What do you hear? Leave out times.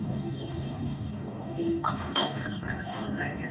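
Cold water poured from a glass jug into stemmed glasses of mango squash, a faint trickle.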